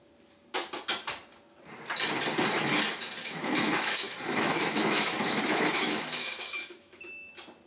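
Ice cubes clattering and rattling into a container for about five seconds, after a few clicks about half a second in. A short high beep sounds near the end.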